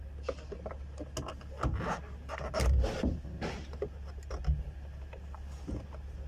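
Plastic clicks and knocks of an Audi Q7 horn pad (driver airbag module) being released from the steering wheel and handled, with a louder knock about two and a half seconds in.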